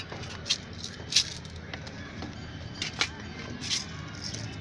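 Scattered sharp metallic clicks and clinks, about six in all, as a cobbler moves his iron tools and shoe last, over a steady low background noise.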